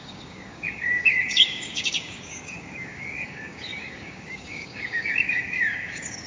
Pflügerstraße, Berlin, Deutschland - Birds at Dawn
If you can't sleep, you can still record - and even at a time when you would normally sleep...
And it's beautiful to do that.
From top floor window to backyard.
On a Sony PCM100 with mics in pan mode
8 June 2020, ~04:00